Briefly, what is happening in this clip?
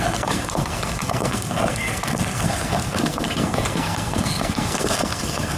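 Paso Fino stallion's hooves beating rapidly and evenly as he is ridden in his quick four-beat gait. A horse whinnies.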